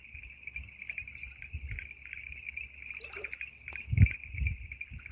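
Steady high-pitched chirring of night insects, with low thumps about four seconds in and a louder run of them near the end.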